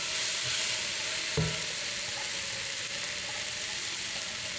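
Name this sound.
frying food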